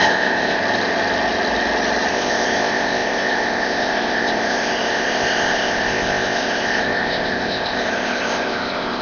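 Radio-controlled excavator running, a steady high whine over a dense buzz as its boom and bucket move; the whine dips slightly in pitch near the end.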